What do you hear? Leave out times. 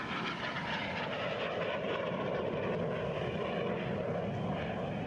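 Jet noise from a formation of Aermacchi MB-339 jet trainers flying overhead, a steady loud rush.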